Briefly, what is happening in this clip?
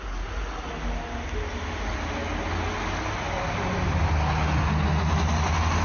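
A car driving past on the street.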